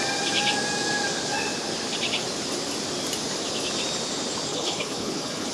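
Insects chirping in short, rapid pulsed bursts every second or so over a steady outdoor hiss, with one even whistle-like tone held for about a second and a half near the start.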